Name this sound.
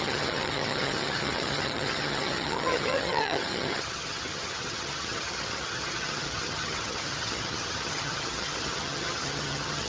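rushing noise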